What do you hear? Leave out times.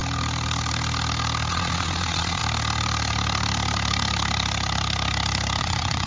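Swaraj 855 tractor's three-cylinder diesel engine running steadily under load as it hauls a heavily loaded trolley.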